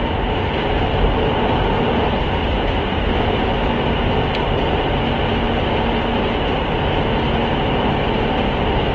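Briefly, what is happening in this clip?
Steady road and engine noise heard inside a moving car's cabin, with a few light knocks along the way.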